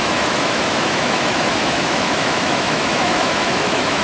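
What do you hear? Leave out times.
Vazhachal Falls in monsoon flood: a steady, unbroken rush of heavy muddy water over rocks.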